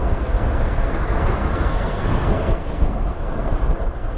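Steady riding noise from a moving Yamaha NMAX 155 scooter: wind buffeting the microphone as a rough low rumble, with the engine and road noise running underneath.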